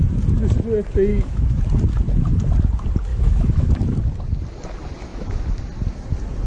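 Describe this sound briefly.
Wind buffeting the microphone: a loud, uneven low rumble.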